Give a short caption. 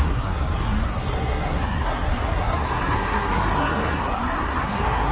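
Heavy garbage truck's diesel engine idling steadily at the roadside, a low constant hum.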